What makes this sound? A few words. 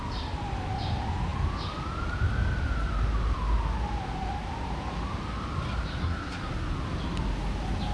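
siren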